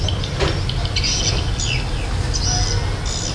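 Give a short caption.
Birds chirping faintly in the background.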